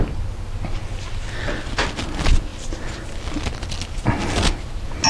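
Handling noise on a workbench: a cloth rag rustling and scattered light knocks of metal rifle parts, ending in a sharp metallic clink near the end.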